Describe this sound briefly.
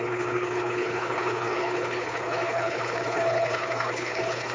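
Bench drill press motor running with a steady hum while a large 1 1/4-inch bit bores through a wooden block.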